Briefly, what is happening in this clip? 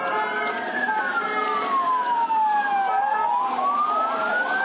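Police vehicle sirens wailing.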